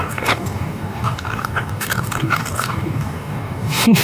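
Small wet clicks and crackles from a sheepshead being handled in bare hands, with one short, loud sound about four seconds in that drops sharply in pitch.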